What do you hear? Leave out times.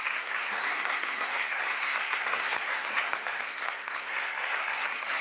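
Audience applauding, a dense, even clapping that holds steady throughout.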